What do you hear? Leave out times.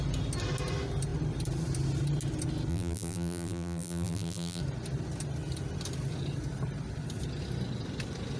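Road traffic heard from inside a car's cabin: a steady low rumble of engine and road, with light scattered ticks.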